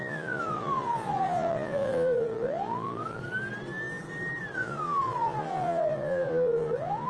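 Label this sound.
siren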